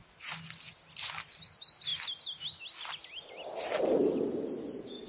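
Footsteps crunching through vegetation, one stride under every second. A small songbird sings a fast chirping trill over them, with a shorter phrase near the end. A rush of wind-like noise swells and fades about three and a half seconds in.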